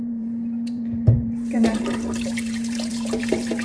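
Kitchen tap running water into a metal cezve (Turkish coffee pot), the flow starting about two seconds in after a low thump, over a steady hum.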